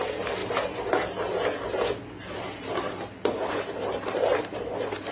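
Wooden spatula scraping and stirring a thick mango pulp and milk powder batter in a nonstick pan, in repeated rasping strokes across the pan's bottom, with one sharper knock about three seconds in. The mix is being stirred cold so the milk powder blends in without lumps.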